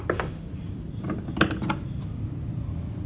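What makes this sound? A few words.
clicks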